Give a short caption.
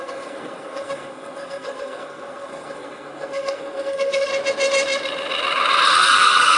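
Metal lathe running with a steady hum while a boring bar is fed into the bore of a spinning metal disc.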